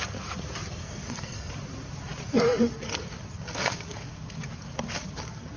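Outdoor background with indistinct voices and a few short, sharp rustling or tapping noises scattered through it. One brief voiced sound, gliding in pitch, comes near the middle and is the loudest moment.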